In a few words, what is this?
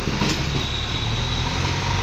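backhoe loader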